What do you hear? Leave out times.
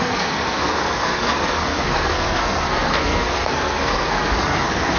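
Torrential rain pouring steadily.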